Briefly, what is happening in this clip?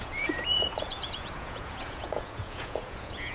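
Birds chirping and whistling, with many short, high calls throughout, over a quiet outdoor background. A few scattered soft knocks, likely footsteps, are heard among the calls.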